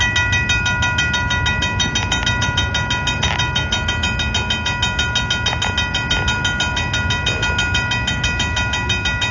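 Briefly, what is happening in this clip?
An old mechanical railroad crossing bell ringing fast and steadily in even strokes, over a low rumble of the freight train.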